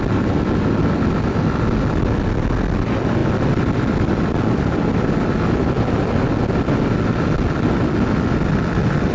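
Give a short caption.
Motorcycle riding at speed: steady wind and engine rush on the rider's microphone.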